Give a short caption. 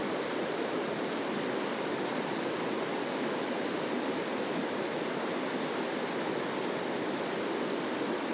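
River Ayr water rushing steadily, an even unbroken flow noise, with the river running off after a big spate.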